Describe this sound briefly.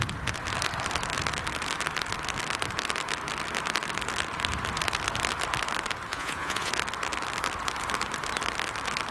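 Steady patter of light rain on a surface close to the microphone.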